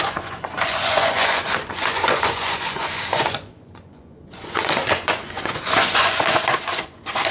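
A large sheet of thin card rubbing, scraping and crackling as it is rolled and bent by hand into a cone. It falls quiet for about a second midway.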